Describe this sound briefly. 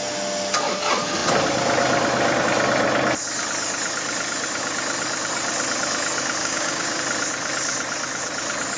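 John Deere 2038R compact tractor's diesel engine running steadily while the loader puts pressure on a twisted loader arm, with the hiss of an oxy-acetylene torch heating the steel.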